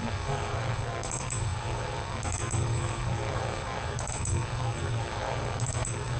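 Computer mouse button double-clicking four times, about a second and a half apart, as folders are opened in a file dialog. A steady low electrical hum runs underneath.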